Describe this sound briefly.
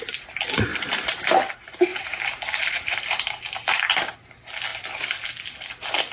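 Gift wrapping crinkling and rustling in irregular small crackles as a small box is unwrapped by hand.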